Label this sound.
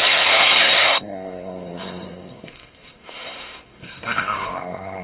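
hair dryer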